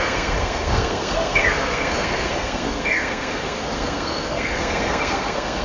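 A short falling chirp repeating at an even pace, about once every second and a half, over a steady wash of street noise and faint voices.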